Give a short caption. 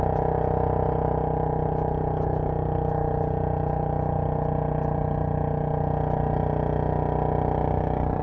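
Royal Enfield Bullet 500's single-cylinder engine running steadily under way, heard from the rider's seat.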